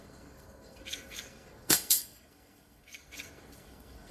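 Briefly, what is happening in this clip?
A slingshot shot: a little faint rustling as the bands are drawn.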